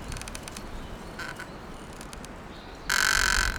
Morasko Nature Reserve, near beaver pond - jammed branch
a snapped branch jammed between two trees, creaking as the trees swing in strong wind.
Morasko Meteorite Nature Reserve project